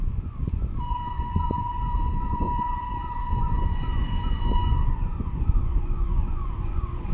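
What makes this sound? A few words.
train horn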